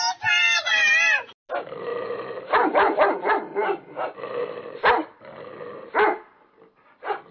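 A dog barking: a quick run of barks about three seconds in, then single barks about a second apart, fading toward the end.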